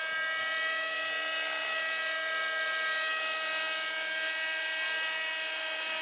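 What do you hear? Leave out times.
Raptor radio-controlled model helicopter flying low, its engine and rotor head making a steady high whine of many tones.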